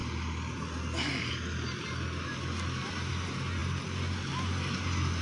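Wheat thresher running steadily in the field, a continuous low mechanical drone with the rush of the machine working through the crop.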